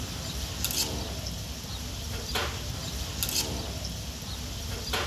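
Coconut worms deep-frying in a large wok of oil: a steady sizzle, with a wire strainer stirring through them and scraping against the wok several times.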